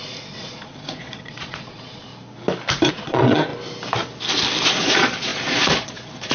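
Cardboard box and paper packing being rummaged through and rustling, with a few sharp knocks and clinks starting about two and a half seconds in.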